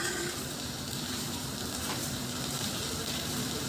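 Tomato sauce sizzling steadily in a hot pan.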